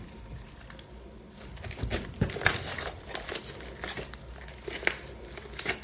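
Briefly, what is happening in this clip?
Clear slime with mixed-in soft clay and foam beads being squeezed and kneaded by hand, giving a run of irregular crackles and sticky pops.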